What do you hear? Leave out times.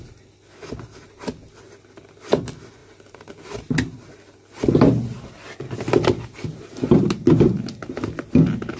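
A nailed-on shoe heel block being levered off with a blade: irregular knocks, clicks and scrapes of steel working against the heel and its nails.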